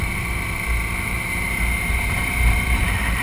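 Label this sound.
motorcycle engine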